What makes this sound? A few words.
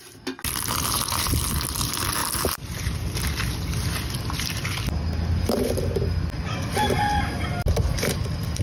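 rooster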